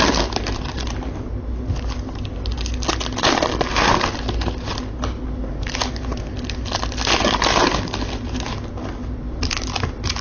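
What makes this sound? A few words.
card pack wrapper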